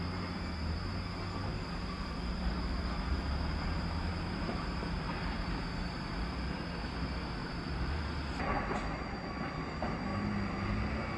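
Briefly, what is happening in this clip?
Diesel engines of a line of Hino dump trucks and a hydraulic excavator running together in a steady low rumble.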